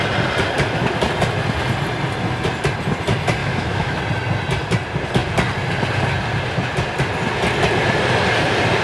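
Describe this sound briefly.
Passenger train coaches rolling past at speed: a steady rumble of wheels on rail with continuous clickety-clack from the wheels crossing rail joints.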